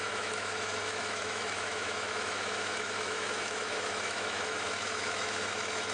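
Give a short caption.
Milling machine spindle running steadily with a 6 mm twist drill boring into a wooden strip.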